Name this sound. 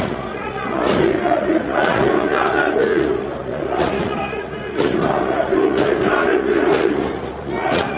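chanting cadets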